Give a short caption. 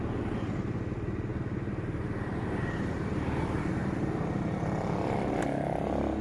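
Motorcycle ridden along a street, heard from the rider's seat: engine running with wind and road noise.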